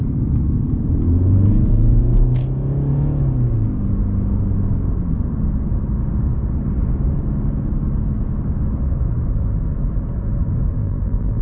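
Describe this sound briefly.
A Mercedes-Benz C 220 d's 2.0-litre four-cylinder diesel engine pulls the car along with steady road rumble.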